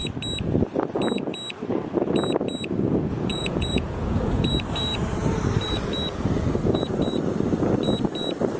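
Heavy earthmoving machinery's diesel engine running, with a reversing alarm giving high double beeps about once a second: a machine is backing up.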